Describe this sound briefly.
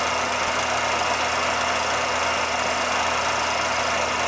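Steady machine-like running noise: an even hiss with a constant hum that never changes.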